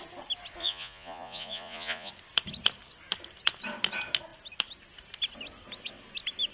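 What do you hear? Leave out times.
Mother hen clucking while her chicks peck at grain on a ceramic plate, with many quick taps of beaks on the plate and chicks peeping.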